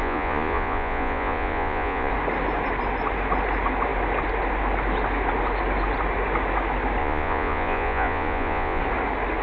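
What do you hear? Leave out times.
Shallow river water flowing steadily, an even rushing and trickling, picked up by a trail camera's microphone.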